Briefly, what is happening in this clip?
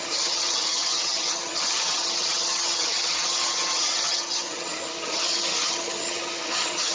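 Stick arc welding on steel window-grille bars.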